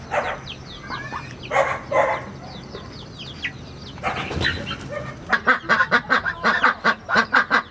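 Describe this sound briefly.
Chickens clucking and calling.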